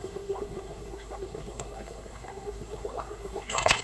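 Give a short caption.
Wet dripping and squelching, many small drips.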